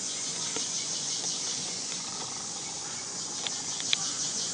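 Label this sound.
insects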